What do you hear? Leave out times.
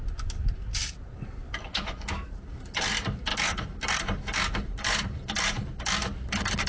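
Hand tools working rear suspension bolts.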